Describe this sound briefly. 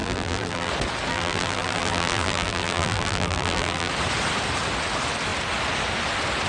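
Steady loud rush of wind on the microphone and water along the hull of an open motorboat under way.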